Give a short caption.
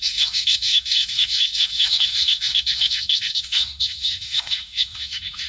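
A dense chorus of frogs calling from a flooded field, a steady stream of rapid pulses.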